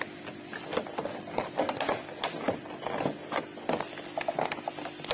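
Clear plastic blister packaging crackling and clicking irregularly as a plastic toy robot is pulled and worked loose from its tray by hand.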